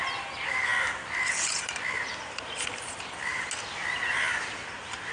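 Crows cawing over and over in short calls through the whole stretch. A few sharp clicks cut in, the loudest about one and a half seconds in.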